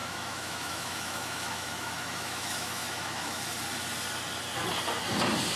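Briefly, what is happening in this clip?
C58 363 steam locomotive moving slowly, with a steady hiss of steam and a faint even whine.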